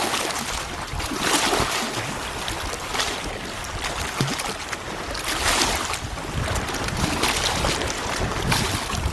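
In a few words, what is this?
waves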